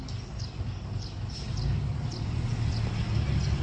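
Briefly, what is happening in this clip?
Dump truck's diesel engine pulling away under load.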